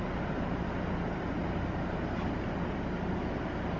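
Steady low mechanical hum over a haze of road-traffic noise, even in level throughout.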